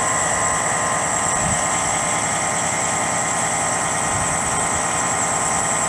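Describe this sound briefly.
Western Star 4900SA truck's diesel engine running steadily to drive the crane hydraulics, with a steady high whine from the hydraulic system as the Hiab 1055E HiPro articulated crane unfolds and raises its boom.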